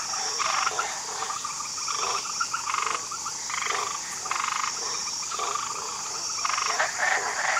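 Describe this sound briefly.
Frog chorus.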